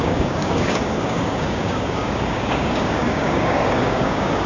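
Steady city street ambience: an even wash of traffic and general street noise, with no clear voices standing out.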